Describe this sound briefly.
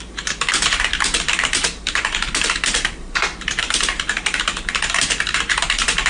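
Typing on a computer keyboard, faint.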